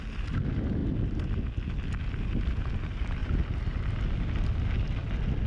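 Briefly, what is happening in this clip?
Wind rushing over the microphone and mountain bike tyres rolling on the trail during a fast downhill ride, with a heavy rumble.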